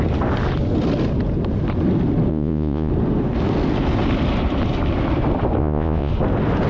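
Wind rumbling on the action camera's microphone while snowboarding down a snowy slope, with surges of hissing as the board carves and sprays snow through each turn.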